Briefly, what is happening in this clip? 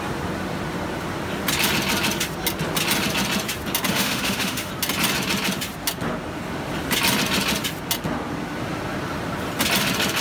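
Semi-automatic carton stitcher running: its wire stitching head clacks in quick series as it drives wire staples into corrugated boxes, over the steady hum of its motors and feed rollers.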